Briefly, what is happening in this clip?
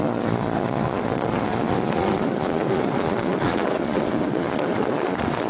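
Chevrolet Corvette C6's V8 heard from inside the cabin under hard acceleration.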